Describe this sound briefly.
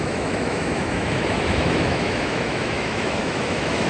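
Mediterranean Sea waves breaking and washing ashore.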